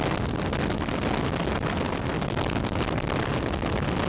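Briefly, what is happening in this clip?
Open-cockpit microlight in flight: a steady engine drone under a loud rush of wind over the microphone.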